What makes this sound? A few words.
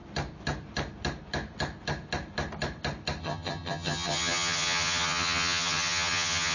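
angle grinder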